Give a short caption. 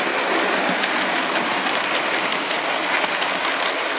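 Model train running past on the layout track: a steady rushing noise of wheels on rail, with a few faint clicks.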